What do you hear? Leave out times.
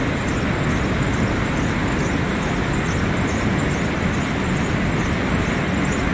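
Steady, even rushing noise of rooftop cooling tower equipment running, fan and falling water.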